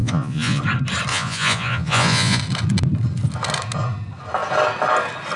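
Knife blade shaving thin curls off a wooden stick to make a feather stick: a series of irregular scraping strokes along the wood.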